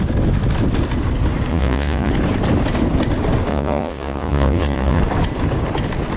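Electric mountain bike riding over a rough dirt trail: steady rolling and tyre noise with a low rumble of wind on the microphone, broken by frequent sharp clacks of the bike rattling over bumps and stones.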